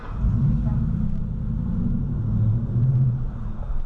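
Ford F-150's engine accelerating away from a standstill, heard from inside the cab; its pitch climbs and then drops back near the end as it shifts up.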